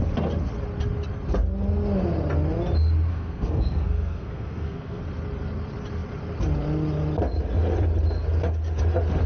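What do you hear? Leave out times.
Wheel-lift tow truck's engine running as the truck backs up to a car.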